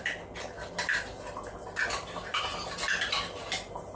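A metal spoon clinking and scraping against a small tin of tomato purée and the rim of a stainless steel pot: a run of irregular sharp clinks and scrapes, the sharpest a little after one second and at about three seconds in.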